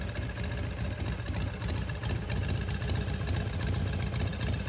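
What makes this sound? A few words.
motorcycle engine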